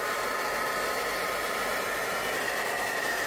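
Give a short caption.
Handheld hairdryer running on its hottest setting, a steady rush of blown air with a faint steady high tone, heating its coiled curly cord.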